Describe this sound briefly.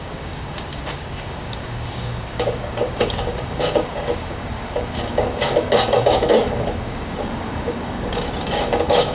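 Ratchet wrench clicking in several short runs of quick ticks as a bolt is run in and tightened.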